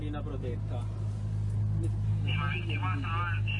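Coast Guard patrol boat's engine running steadily under way, a low even drone. A man's voice is heard briefly in the second half.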